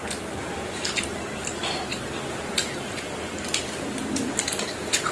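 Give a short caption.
Close-up eating sounds of mango being chewed, with scattered sharp wet mouth clicks and smacks throughout.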